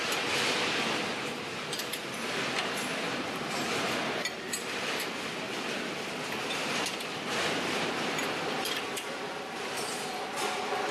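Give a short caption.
Workshop noise in a generator assembly plant: a steady din with scattered knocks and clatter.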